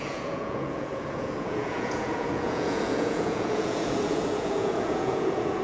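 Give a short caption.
Hamburg U-Bahn DT3 metro train running past close by.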